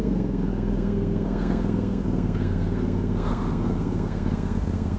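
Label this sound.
motorcycle engine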